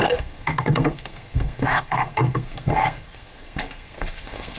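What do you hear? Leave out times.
Cordless drill-driver running in several short bursts, its motor pitch rising and falling as it backs out the screws holding a speaker's fiberglass horn.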